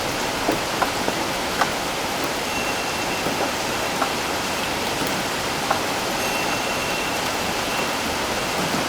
from/behind window, Mladinska, Maribor, Slovenia - rain last night
30 May 2015